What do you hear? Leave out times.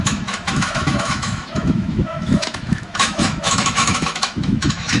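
Steel angle-iron parts clanking, knocking and scraping against each other and against a steel workbench as the frame and its bolted pivot bracket are handled and fitted together.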